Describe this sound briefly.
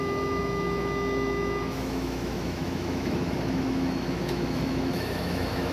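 São Paulo Metro train running through an underground station: a steady rumble of wheels on rail with squealing.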